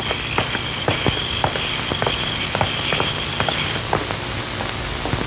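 Footsteps of people hurrying away: short, sharp, irregular steps, about two or three a second, over the old film soundtrack's faint steady hum.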